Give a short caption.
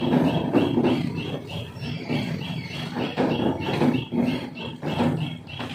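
Soft swishing of a cloth wiping marker writing off a whiteboard, stroke after stroke.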